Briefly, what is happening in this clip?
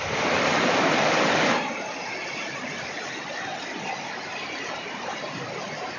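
Floodwater rushing, a steady, even noise of fast-flowing water.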